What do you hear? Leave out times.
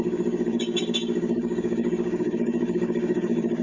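Kawasaki Ninja 400 parallel-twin engine running through an SC Project slip-on exhaust, idling steadily.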